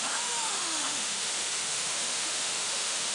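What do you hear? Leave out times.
Yoro Falls and its rocky cascade.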